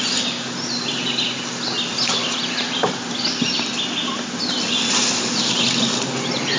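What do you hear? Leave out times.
A heavy chestnut oak log half being rolled and shifted by hand over sawdust and dirt: a few sharp knocks early on.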